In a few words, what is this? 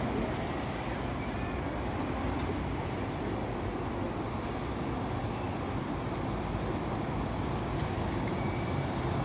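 bus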